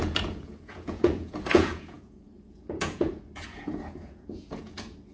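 Cooking spoon stirring spinach in a nonstick frying pan, knocking and scraping against the pan in a string of irregular clacks.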